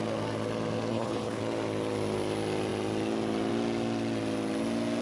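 Volvo pulling truck's turbocharged diesel engine running hard under heavy load as it drags the weight sled, a steady, loud engine note whose pitch sags a little midway, then cuts off abruptly near the end.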